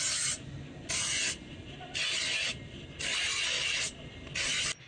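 Steel knife blade ground against a spinning abrasive grinding wheel: a loud grinding hiss, then four shorter passes as the blade is lifted off and pressed back about once a second, cutting off suddenly near the end.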